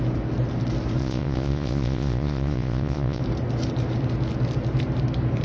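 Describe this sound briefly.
A small chihuahua-type dog chewing and gnawing a plush toy on a bed.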